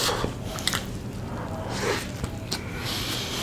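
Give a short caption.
Close-miked chewing and mouth sounds of someone eating a soft burger of noodles and potato patty: soft, wet smacks and small clicks with noisy breaths between them.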